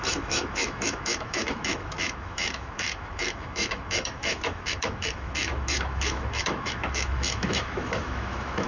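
Hand ratchet clicking in quick, even runs of about five clicks a second as a bolt is turned. The clicks thin out near the end.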